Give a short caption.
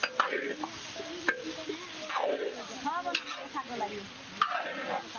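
Beef and diced potatoes sizzling in a large iron wok as a metal ladle stirs them, with a few sharp scrapes of the ladle against the pan.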